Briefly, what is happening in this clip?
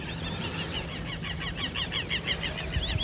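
A flock of birds calling together.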